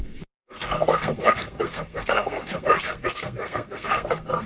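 Boiled stinging nettle (kandali) greens being rubbed and mashed by hand on a board, a rasping stroke about four times a second, starting after a brief break.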